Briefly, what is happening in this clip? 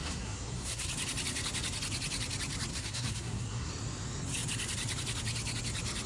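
Horseweed hand-drill spindle spinning in the notch of a wooden paint-stir-stick fireboard.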